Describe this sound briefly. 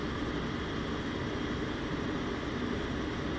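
Steady noise of an aircraft in flight heard from inside the cockpit: engines and rushing air at an even level, with a few faint steady tones in it.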